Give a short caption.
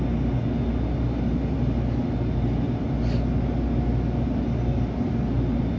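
Inside a SEPTA Route 101 Kawasaki light rail trolley: a steady hum with a faint whine while the car stands at the platform.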